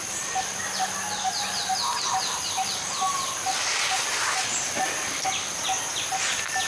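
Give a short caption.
Outdoor ambience.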